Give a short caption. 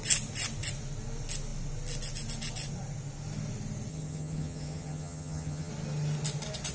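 A nail file rasping against natural fingernails in short bursts of quick back-and-forth strokes with pauses between, shaping the nails square.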